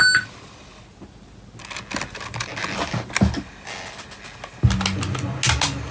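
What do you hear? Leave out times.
Sony WM-FX483 cassette Walkman beeping as its front buttons are pressed. About a dozen short, high beeps come at irregular intervals, one of them held longer, with small button clicks and handling between.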